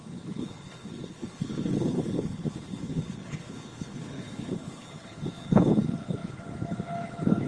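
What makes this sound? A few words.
siren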